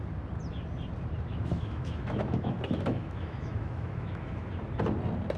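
Outdoor ambience of birds chirping now and then over a steady low background hum, with a few short sharp clicks and taps about halfway through and again near the end.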